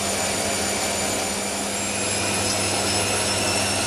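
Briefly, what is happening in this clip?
Hoover Nextra front-loading washing machine spinning between rinses, its motor whining steadily.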